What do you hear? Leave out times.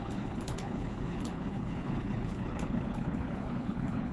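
Steady low mechanical hum with scattered sharp crackles and pops from a charcoal and wood fire grilling skewered kebabs.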